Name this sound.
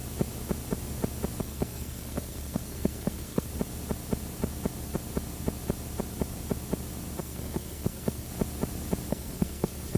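electrical hum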